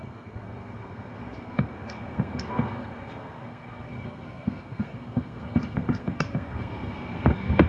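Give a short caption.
Scattered light clicks and taps of fingers and eggplant skin against a ceramic plate as the charred skin is peeled off grilled eggplants.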